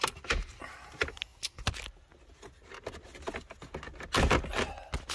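Hard plastic interior trim of a Ford F-150's center console clicking and knocking as the pieces are handled and pressed back into place: a run of sharp, uneven clicks, with a louder cluster about four and a half seconds in.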